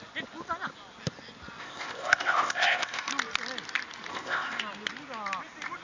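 Several men shouting and calling out on a football pitch as a goal is scored, loudest about two to three seconds in, with scattered sharp knocks among the voices.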